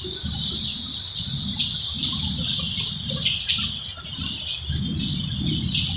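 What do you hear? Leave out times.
Stormy outdoor ambience.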